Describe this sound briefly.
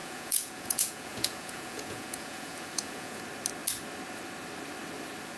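Irregular sharp metallic clicks and ticks, some in quick clusters, from a pick and tension wrench working the five anti-pick pins in the keyway of a brass Vachette Achille 50 mm padlock, over a faint steady hiss.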